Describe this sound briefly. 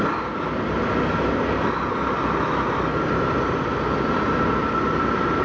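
Peterbilt semi tractor's diesel engine idling.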